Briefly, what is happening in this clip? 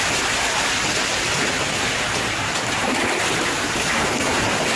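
Small waves washing onto a sandy beach.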